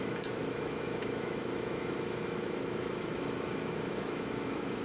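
Steady mechanical hum of running lab equipment, with a few faint small clicks as items are handled on the work surface.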